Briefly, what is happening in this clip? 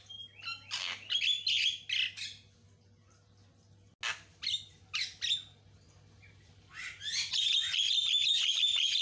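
Javan myna (jalak kebo) chattering in rapid bursts of varied squawks and whistled notes, broken by short pauses.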